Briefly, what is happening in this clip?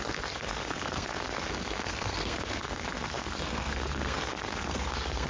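Heavy rain falling steadily: a dense hiss of drops with many separate little drip ticks.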